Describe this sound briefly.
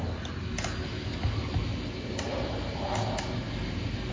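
A computer mouse clicking now and then: about nine separate sharp clicks at uneven intervals, over a low steady hum.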